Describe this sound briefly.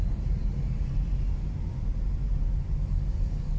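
Steady low road and engine rumble inside a Mazda3's cabin.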